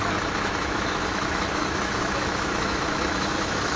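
Steady running of motor vehicle engines at idle or low speed, a constant low rumble under an even hiss with no distinct events.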